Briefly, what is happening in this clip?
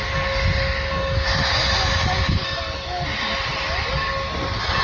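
Steam locomotive hauling a passenger train: a steady low rumble of the running train.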